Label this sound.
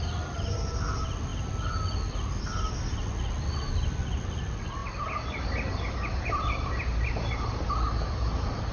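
hornbill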